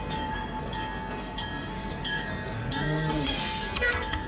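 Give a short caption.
Battery-powered toy steam train running on plastic track.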